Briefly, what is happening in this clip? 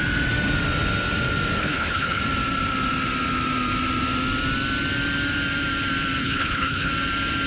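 Cinewhoop FPV drone's brushless motors and ducted propellers whining steadily, over a hiss of prop wash.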